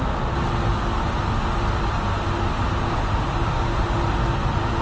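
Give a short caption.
A steady mechanical hum and hiss with a faint constant tone, unchanging throughout.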